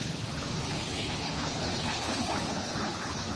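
Highway traffic passing close by: motorcycle engines and a loaded truck going by, with tyre noise over a low engine hum. The sound slowly dies down near the end.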